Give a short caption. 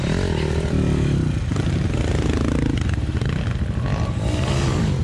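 Enduro dirt bike engines, including the rider's Avantis 250 Pro, revving up and down in short throttle bursts, their pitch rising and falling again and again, with clattering and scraping from the bikes.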